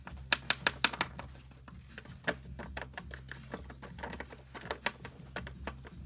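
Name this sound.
soldering iron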